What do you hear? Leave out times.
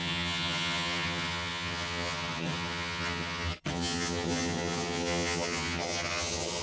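An engine running steadily.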